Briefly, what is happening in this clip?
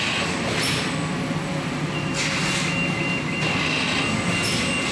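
Stand-up zipper pouch making machine running: a steady mechanical hum.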